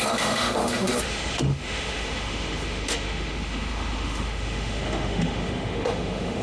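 Brief murmur of voices, then a single loud thump about one and a half seconds in, followed by steady low street rumble of traffic with a couple of faint clicks.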